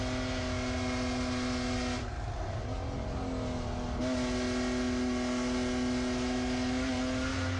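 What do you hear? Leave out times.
BMW E36 Spec3 race car's straight-six engine and exhaust heard from inside the cabin, pulling hard at high revs.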